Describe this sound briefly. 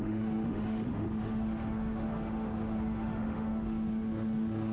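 Yamaha WaveVenture jet ski's two-stroke engine running at a steady pitch while cruising, holding one even drone throughout.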